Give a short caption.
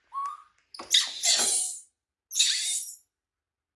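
Baby macaque crying in distress: short, sharp, high-pitched shrieks and brief squeaky calls, broken by silent gaps.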